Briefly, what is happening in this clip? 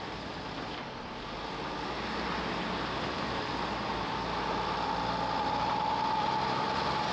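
Heavy truck driving by in traffic.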